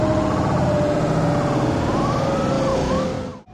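Airbus A320neo jet engines passing low overhead on landing approach: a loud roar with a whining tone that slowly falls in pitch. Near the end the sound cuts out for a moment, and another airliner's engine roar on approach, with a steadier whine, takes over.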